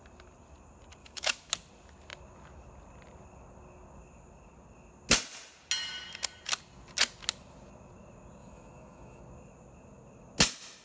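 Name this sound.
pistol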